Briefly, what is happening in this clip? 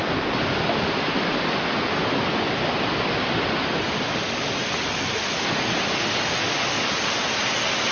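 Rushing water of a waterfall and rocky stream: a steady, loud rush of noise that shifts abruptly in tone and level several times.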